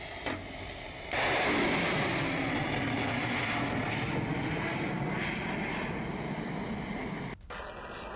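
A missile launching: the rocket motor's loud rushing noise starts suddenly about a second in, fades slowly over some six seconds, and cuts off abruptly.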